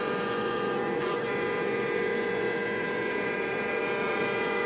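CNC router spindle milling wood, scooping excess material out of an autoharp frame, with its dust-collection hose drawing off the chips: a steady, loud, high whine of several tones over a rushing noise.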